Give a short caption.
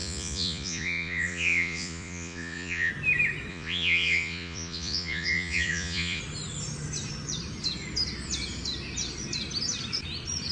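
Many small birds chirping and twittering over a low steady hum.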